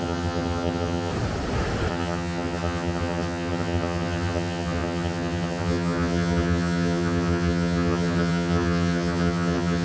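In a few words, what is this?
waterfall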